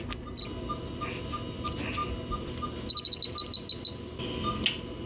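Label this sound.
beeping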